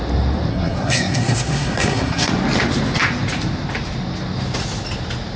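Gloved hands handling a small plastic fuel-filter sensor: a scatter of light clicks and rustles at irregular intervals, most of them in the first half, over a low steady background hum.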